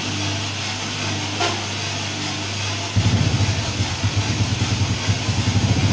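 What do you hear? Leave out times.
Drum coffee roaster running: a steady hum from its motor and fan under an even hiss, with an occasional sharp click.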